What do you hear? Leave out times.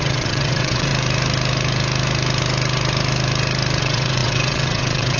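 Small engine of a floating gold dredge running steadily at a constant speed, driving the dredge's water pump.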